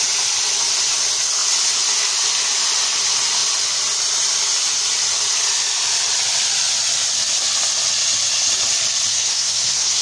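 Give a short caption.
Salt-and-turmeric-coated bhola fish pieces frying in hot mustard oil in a kadai: a steady, loud sizzle.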